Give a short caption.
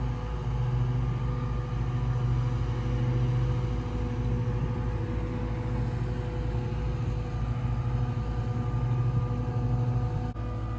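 An engine running steadily at a constant speed, a continuous even drone with no revving.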